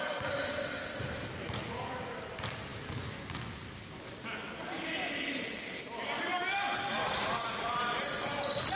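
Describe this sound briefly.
A basketball bouncing on a hardwood gym floor during play, with players' voices calling out, all echoing in a large gym.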